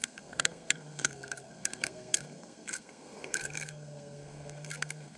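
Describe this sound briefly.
Irregular sharp metallic clicks and scrapes of a hook-removing tool working a spinning lure's hook out of a caught chub's mouth.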